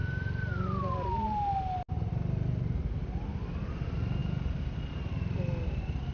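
An emergency vehicle siren wailing in slow rising and falling sweeps, over a loud, steady rumble of wind and motorcycle riding noise. The sound cuts out for an instant a little after one and a half seconds in.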